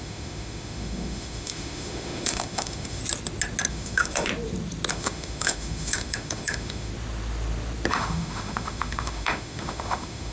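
Irregular small clicks and taps from handling cosmetic bottles: caps and applicators knocking and clicking as their contents are worked over a tray of slime. They come in two clusters, a few seconds apart.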